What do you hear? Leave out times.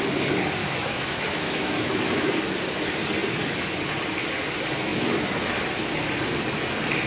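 Small 330 g quadcopter with all four propellers turning the same direction, its motors and props whirring steadily in flight with a thin high whine.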